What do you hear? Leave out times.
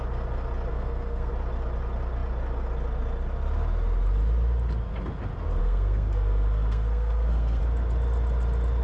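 A heavy truck's diesel engine pulling away with an unladen converter dolly in tow. The low engine note swells and drops a few times as it drives.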